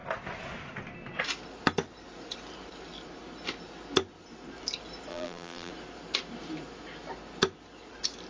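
Eggs being cracked one after another: three sharp cracks a couple of seconds apart, with lighter clicks and rustles from handling the shells and plastic egg carton between them.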